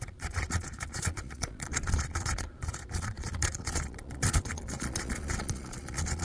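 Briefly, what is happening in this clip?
A lock-pick rake is worked rapidly in and out of a Dom Sigma Plus cylinder lock, so that metal scrapes and clicks fast against the pins under tension.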